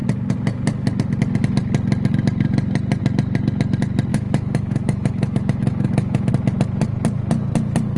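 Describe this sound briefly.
Yamaha RX 115's two-stroke single-cylinder engine idling steadily, with an even, unbroken beat.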